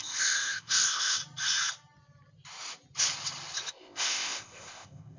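Aerosol carburetor cleaner sprayed through its straw onto a motorcycle throttle body in six short hissing bursts, to clean deposits out of it.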